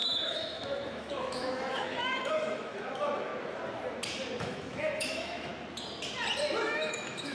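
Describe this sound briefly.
Volleyball rally in an echoing gym.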